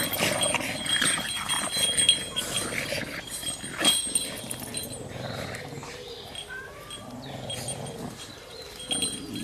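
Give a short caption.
Small dogs play-wrestling, with dog vocal sounds and scuffles.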